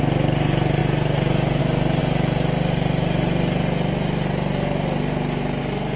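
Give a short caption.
Honda 5.5 hp single-cylinder engine of a 48-inch Sweepster walk-behind sweeper running steadily on a test run after a drive-belt replacement.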